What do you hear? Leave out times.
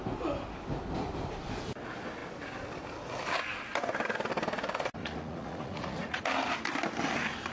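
Skateboard wheels rolling on concrete, with the clacks and scrapes of board tricks on a ledge and stairs. The sound comes in short stretches that change abruptly a few times, with a few sharp knocks between them.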